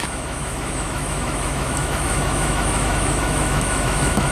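2004 Chevy Silverado engine idling steadily after start-up.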